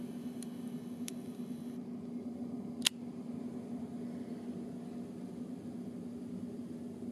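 Steady mechanical hum of room ventilation with a low fixed tone, and a single sharp click about three seconds in.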